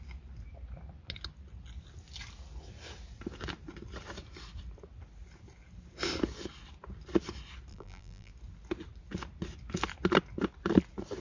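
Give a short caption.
Close-up eating sounds: a wooden spoon scraping and clicking against a plastic meal tray, with chewing, in many short irregular strokes.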